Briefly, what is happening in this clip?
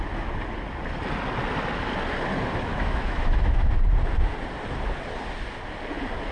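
Sea water rushing and breaking past a sailing catamaran's hulls, with wind buffeting the microphone in several stronger gusts.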